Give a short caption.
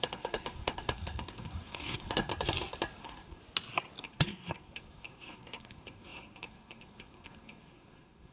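Knife chopping fresh herbs and celery leaves on a wooden cutting board.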